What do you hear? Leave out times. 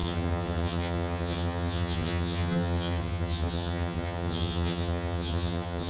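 Cat chewing dry kibble near the microphone, with birds chirping rapidly throughout.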